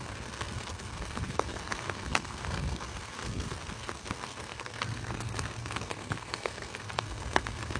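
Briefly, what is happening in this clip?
Light rain falling, with many small drop ticks over a steady patter.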